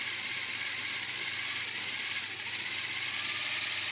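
Small brushed DC motors of a homemade RC car running steadily on the driven axle, a high-pitched whir with a low hum underneath.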